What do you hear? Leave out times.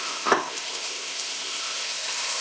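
Chopped onions and minced garlic sizzling in a nonstick pot, a steady hiss that grows a little louder. A wooden spoon stirs them and knocks against the pot a few times.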